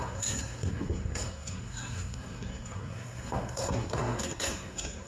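Eating utensils clicking and knocking against dishes, a scatter of sharp taps bunched near the start and again in the last couple of seconds, with a quieter stretch in between.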